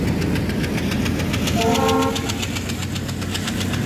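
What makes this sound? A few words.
train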